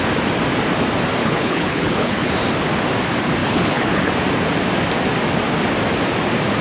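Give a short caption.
Steady, faint hiss of background noise from a home recording microphone, with a few soft ticks.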